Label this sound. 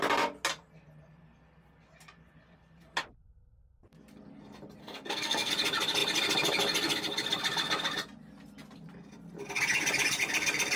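hand tool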